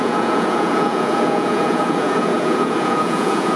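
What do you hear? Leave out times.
Manila MRT Line 3 light-rail trains (ČKD Tatra cars) running at an elevated station: a steady loud rumble of wheels on rail with a high whine that drifts slowly in pitch.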